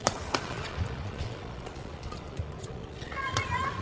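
Badminton rally: sharp cracks of rackets striking the shuttlecock, two in quick succession about a quarter second in and another near three and a half seconds, over low thuds of footfalls on the court. Shoes squeak on the court mat near the end.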